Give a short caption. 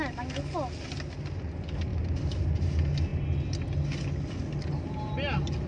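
Steady low rumble of a car's engine heard inside the cabin, running on under short children's voice sounds.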